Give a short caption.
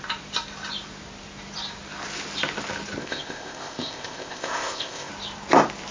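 Wooden moulding flask being handled: light taps and rustles.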